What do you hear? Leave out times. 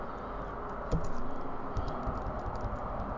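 Computer keyboard keys tapped in a quick, irregular series of clicks, over a steady background hiss.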